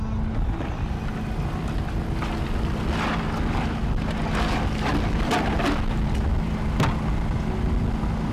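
A boat's motor running steadily, with a constant low hum, and a few sharp knocks about five to seven seconds in.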